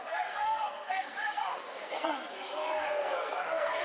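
Basketball shoes squeaking on a hardwood gym court during play: many short high squeaks, rising and falling and overlapping, with voices calling out.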